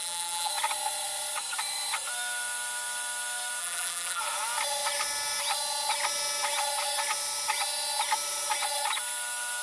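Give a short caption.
CNC-converted Optimum BF20L milling machine running, its spindle turning a 10 mm four-flute carbide end mill at 3000 rpm into a UHMWPE block, with the axis motors humming through short moves.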